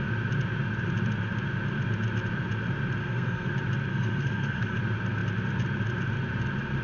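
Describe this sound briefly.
Steady cockpit noise of a Learjet 35A on final approach: a low rumble of airflow with a constant high whine from its Garrett TFE731 turbofans.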